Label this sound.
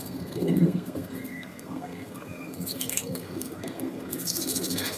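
toothbrush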